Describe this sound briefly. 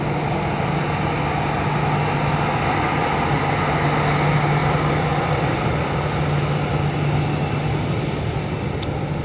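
Jet airliner engines running some way off.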